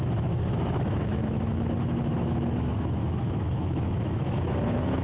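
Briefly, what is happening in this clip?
A field of dirt-track stock cars racing, very loud. Their engines rise and fall in pitch again and again as the cars come past, with several overlapping.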